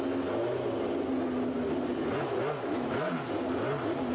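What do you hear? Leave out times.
Formula One car engine idling in the pits.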